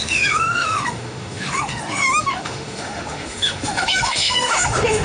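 Girls squealing and laughing in high-pitched voices, in three bouts.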